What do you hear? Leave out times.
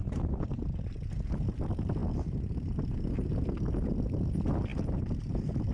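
Banshee Spitfire mountain bike descending a rough dirt and rock trail at speed: a steady rumble of wind buffeting the action camera's microphone and tyres on dirt, with frequent clicks and rattles from the bike over the rough ground.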